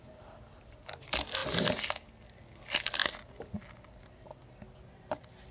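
Plastic card sleeves, top loaders and packing being handled, rustling and crinkling in two short bursts about one and two and a half seconds in, with a few light clicks of plastic later on.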